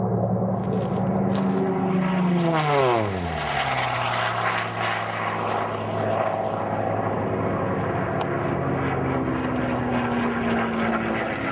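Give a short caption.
Propeller-driven Unlimited-class racing warbirds with big piston engines running at full power, a loud steady drone.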